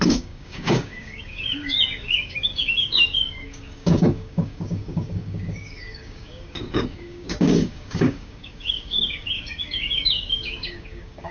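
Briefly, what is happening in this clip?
Several sharp metallic clinks and knocks as engine parts and bolts are handled on a workbench. A small bird twitters in two short, quick phrases in between.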